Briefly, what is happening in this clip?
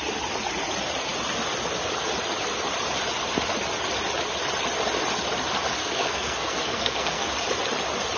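A small stream running over rocks, a steady rush of water throughout.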